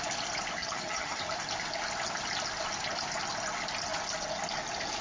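Steady rushing and trickling of water in a fish-farm recirculation tank: a continuous hiss with fine fizzing crackle.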